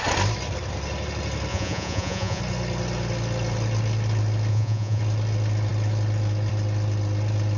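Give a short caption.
1996 Jeep Cherokee's 4.0-litre inline-six starts and settles to a steady idle.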